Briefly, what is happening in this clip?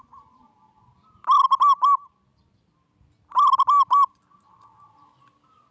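Local zebra dove (perkutut) with a big voice cooing: short clusters of rapid staccato coos.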